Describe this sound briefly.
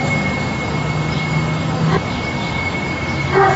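A dog barking faintly in the distance, in single barks and pairs spread irregularly through, over quiet outdoor background with a faint steady high tone.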